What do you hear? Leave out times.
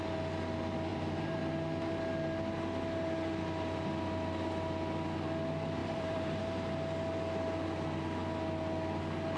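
Fundex F3500 piling rig running steadily while drilling a CFA pile.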